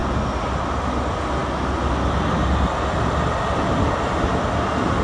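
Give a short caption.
InterCity 125 HST running along a station platform.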